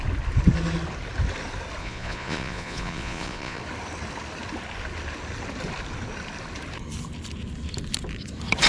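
Water lapping and gurgling against a fishing boat's hull under a steady low rumble of wind. The sound changes about six and a half seconds in, followed by a few sharp clicks and a short scrape near the end.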